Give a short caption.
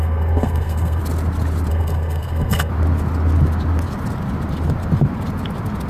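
Hands handling crochet work and stuffing fiberfill into it, giving faint rustling and scattered small clicks and taps.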